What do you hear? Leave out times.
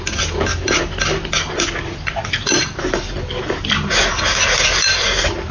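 Close-up eating sounds: utensils clicking and clinking against dishes many times at an irregular pace, with chewing and mouth noises between.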